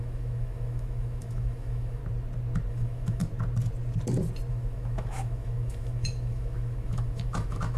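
Irregular light clicks, taps and scrapes of small steel screwdrivers working in a Penn Spinfisher 6500SS's metal spool, prying at a frozen drag washer to free it, over a steady low hum.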